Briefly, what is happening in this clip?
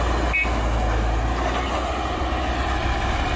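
Heavy diesel machinery of an excavator loading a dump truck, its engine running steadily with a deep drone.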